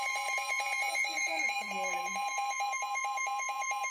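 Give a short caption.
Weather alert radios sounding their warning alarm.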